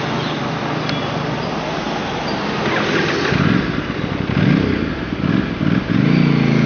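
Aprilia RS 457's 457 cc parallel-twin engine idling steadily, then revved in three short blips while the bike is still stationary. Near the end it pulls away from a standstill under steady throttle.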